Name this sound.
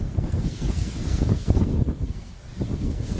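wind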